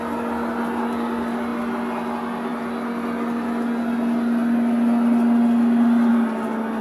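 PIKO G-scale BR 118 model diesel locomotive's onboard sound unit playing a diesel engine running with a steady hum while the model stands still. The engine note builds up over a couple of seconds and then drops back abruptly about two thirds of the way through.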